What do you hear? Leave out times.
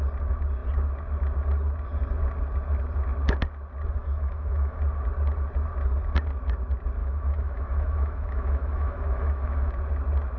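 Steady low wind rumble on an action camera's microphone, with tyre and road noise, as a road bike rides along a street.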